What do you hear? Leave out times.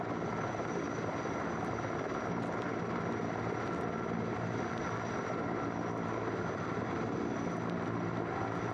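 Firefighting helicopter hovering low over a pond to take on water, its rotor beating steadily under a high turbine whine.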